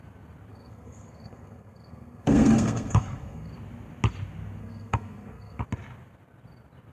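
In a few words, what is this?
basketball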